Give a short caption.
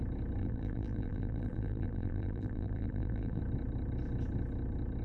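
Mercedes-Benz Citaro city bus heard from inside the cabin, its OM906hLA six-cylinder diesel running with a steady, unchanging drone and a faint steady high whine, with a few light clicks and rattles.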